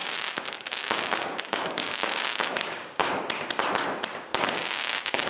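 Fireworks going off: a rapid, irregular run of sharp cracks and bangs from aerial shells bursting.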